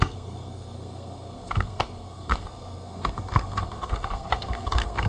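Typing on a computer keyboard: a few keystrokes near the start and about two seconds in, then a quick run of keystrokes from about three seconds in.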